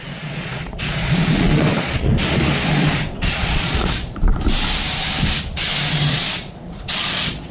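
Air-fed paint spray gun hissing in about seven bursts of roughly a second each, with short breaks between trigger pulls, as a coat of paint is sprayed on.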